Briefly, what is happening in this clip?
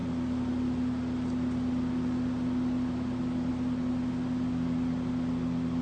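Steady motor hum with a hiss over it, holding one pitch throughout, as from a fan running. A few faint crinkles come from a foil-backed Dynamat sound-deadening sheet being pressed onto a shifter body.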